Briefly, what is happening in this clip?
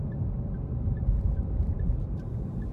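Car driving in city traffic, heard from inside the cabin: a steady low rumble of engine and tyre noise.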